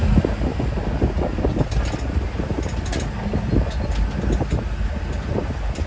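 Off-road vehicle driving along a rough dirt track, heard from inside: a steady low rumble of engine and tyres with scattered rattles and knocks from the bumps.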